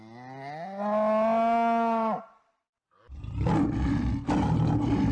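A cow mooing once, a long call that rises in pitch and then holds steady for about two seconds. About halfway through, a lion starts roaring, a rough, loud sound.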